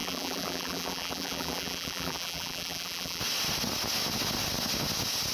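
Prestige Deluxe pressure handi giving its first whistle: a loud, steady hiss of steam jetting out past the weight valve on the lid, the sign that the cooker has come up to full pressure.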